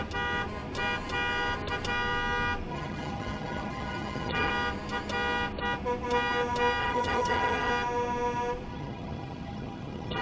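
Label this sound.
car horn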